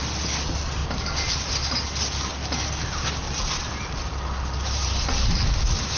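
Soft rustling and light taps of plastic-gloved hands packing fried rice vermicelli into a bamboo tube, over a steady low hum, with a low thump about five seconds in.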